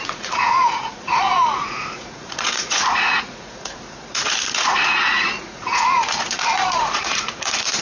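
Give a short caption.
Plastic parts of a Go-Onger Engine Bus-on transforming toy bus clicking and clattering as it is handled, in several short spells.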